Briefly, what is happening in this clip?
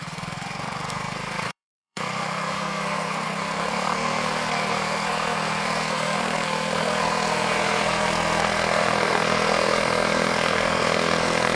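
Honda SH 125 scooter's single-cylinder four-stroke engine idling through an aftermarket ENDY oval stainless exhaust silencer.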